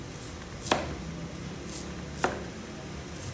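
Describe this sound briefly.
Cleaver slicing a carrot on a plastic cutting board.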